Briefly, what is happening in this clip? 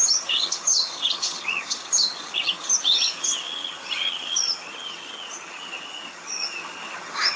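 White-spotted bluethroat singing.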